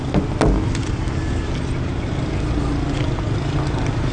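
Two sharp knocks in quick succession about half a second in, the second louder, over a steady low rumble of road traffic.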